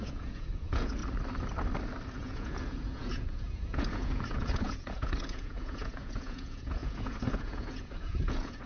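Mountain bike riding fast down a rough dirt trail: tyres rumbling over the ground and the bike rattling, with frequent sharp knocks from hitting roots, rocks and landings.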